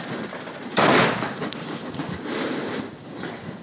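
Objects on a cluttered garage shelf being rummaged through by hand, with one sharp knock about a second in as something is bumped or picked up, then quieter handling sounds.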